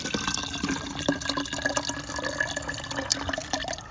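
Muddy water pouring from a collapsible fabric dog bowl into the narrow mouth of a plastic water bottle, a steady splashing stream as the bottle fills, which stops right at the end.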